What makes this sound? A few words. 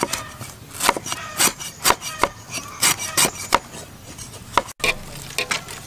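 mortar and pestle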